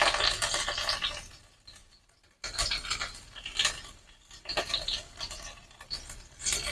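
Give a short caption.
Ginger, chilli and spring onion sizzling in hot oil in a wok, a faint hiss that comes in spells broken by short silent gaps.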